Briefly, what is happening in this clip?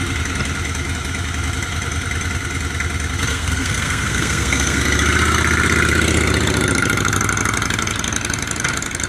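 Honda motorcycle engine running as the bike rides off, its revs rising and falling, with a couple of sharp clicks along the way.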